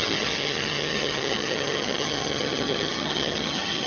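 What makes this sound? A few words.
steam locomotive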